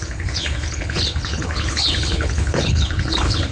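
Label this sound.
bird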